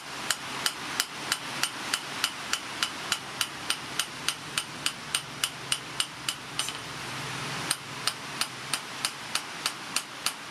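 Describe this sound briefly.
Hand hammer forging a red-hot steel strip cut from a motorcycle brake disc on a steel anvil.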